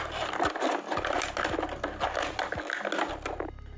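Cardboard earphone box and its clear plastic tray being handled as the earphones are pulled out: a quick string of scrapes, crinkles and small knocks that dies down near the end.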